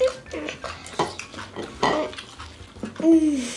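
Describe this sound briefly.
Chopsticks and spoons clicking and scraping against ceramic plates and bowls while people eat, with chewing and a few short hummed voice sounds.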